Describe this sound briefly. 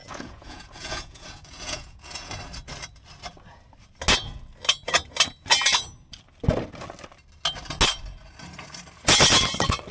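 Steel hand tools clinking and knocking as a socket is changed over to a breaker bar and fitted onto a stubborn engine mount bolt.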